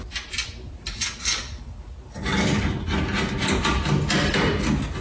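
Scattered light clicks and knocks of car body parts and hardware being handled, growing into a denser stretch of clattering about halfway through.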